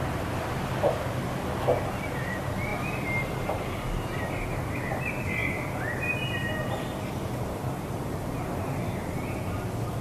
recorded june 22nd, 2008, around 8 p. m.
project: "hasenbrot - a private sound diary"
Cologne, Germany